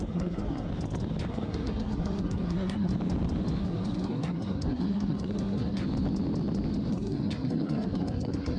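Motorcycle engine running steadily at highway cruising speed, a constant drone with wind and road rumble rushing over the rider's microphone.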